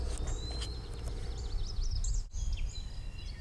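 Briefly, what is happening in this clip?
Birds chirping and calling over a steady low rumble.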